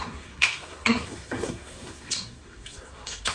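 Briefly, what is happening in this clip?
Spoons and metal chopsticks clinking and scraping against bowls, a frying pan and a metal serving tray while two people eat, in irregular short clicks with brief pauses.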